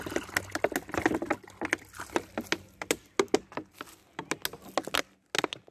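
Water poured from a plastic bottle into a clay saucer, splashing for about two seconds, followed by a run of short crisp clicks and crunches of footsteps over dry leaves on asphalt.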